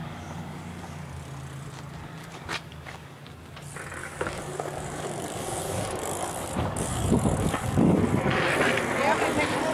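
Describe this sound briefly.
A BMX bike rides and lands on concrete.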